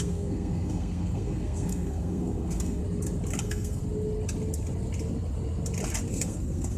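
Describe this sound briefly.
Airliner cabin noise on approach: a steady rumble of engines and rushing air.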